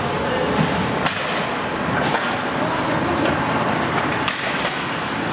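Ice hockey play in a rink: a steady wash of skates on the ice and crowd chatter, broken several times by sharp clacks of sticks and puck.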